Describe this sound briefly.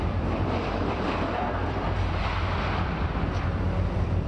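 Steady low rumble of distant demolition machinery, with wind noise on the microphone.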